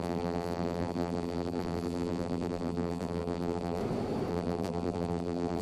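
Steady roar of an airliner cabin at cruise, engine and airflow noise unbroken, with a thin high whine over it.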